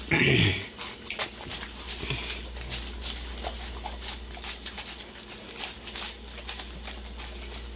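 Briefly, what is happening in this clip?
Two dogs eating a sandwich off its paper wrapper: irregular small chewing, licking and smacking sounds with the paper crinkling under their muzzles.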